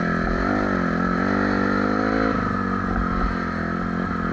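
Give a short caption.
Honda CRF dirt bike's four-stroke single-cylinder engine running, heard from the rider's helmet.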